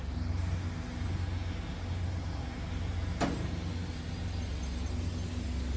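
Steady low drone of a ship's machinery heard on deck, with one sharp click about three and a half seconds in.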